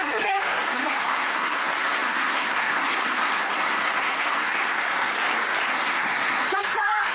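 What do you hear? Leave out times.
Concert audience applauding steadily, with a few voices shouting out over the clapping.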